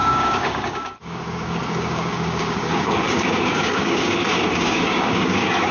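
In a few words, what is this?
dump truck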